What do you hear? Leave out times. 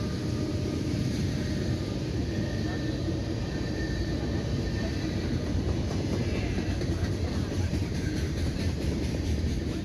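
CSX SD70MAC diesel locomotive sounding its horn in long blasts as it approaches.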